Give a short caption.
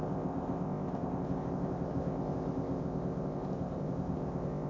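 Airliner cabin noise in flight: a deep, steady drone of engines and rushing air.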